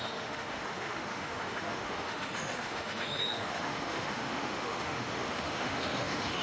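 Steady rush of flowing water, with birds chirping now and then and more often near the end.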